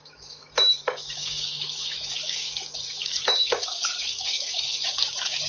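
Cornstarch-thickened stir-fry sauce simmering and sizzling in a hot wok with pork and broccoli. A steady hiss sets in about half a second in, with a few light clicks.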